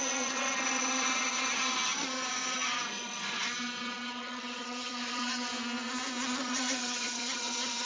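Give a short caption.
Several radio-controlled racing boats run flat out across the water, their small high-revving motors making a steady, high buzz. Several pitches overlap.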